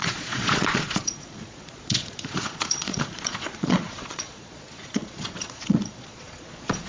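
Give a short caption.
A small deck of Lenormand cards being gathered up off a tablecloth and handled in the hands: scattered soft clicks and rustles of card on card.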